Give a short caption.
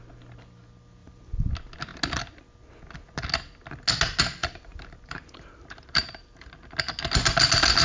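Steel clutch plates and discs of a Dana 44 Powr-Lok limited-slip differential clicking and clinking as they are handled and lifted out of the case by hand.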